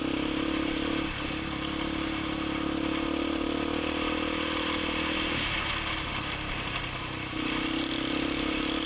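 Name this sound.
dirt bike engine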